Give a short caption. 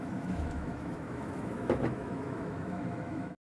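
Egg omelette with chopped basil frying in oil in a wok, sizzling steadily.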